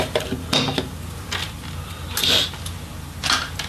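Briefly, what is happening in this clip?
Irregular small clicks and taps of a Phillips screwdriver on screws and plastic laptop parts as the subwoofer is unscrewed and pried out of a Lenovo Y50-70's case.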